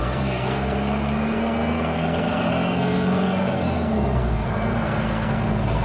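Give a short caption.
4BT Cummins four-cylinder turbo diesel in a Ford F-350 pickup, heard from inside the cab while driving. The engine note climbs in pitch under acceleration and drops back, several times over.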